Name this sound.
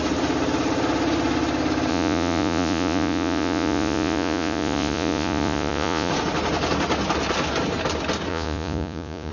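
washing machine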